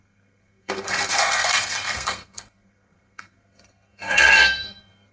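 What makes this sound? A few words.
kitchen utensils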